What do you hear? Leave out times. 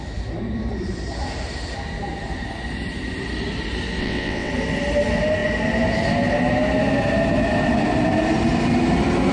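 Odakyu Line electric train running past, its traction motors whining in a pitch that rises steadily as it gathers speed.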